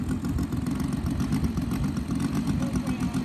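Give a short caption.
Saito FG-90R3 three-cylinder four-stroke gasoline radial engine on a model F4U Corsair, running steadily at low throttle as the plane begins to taxi.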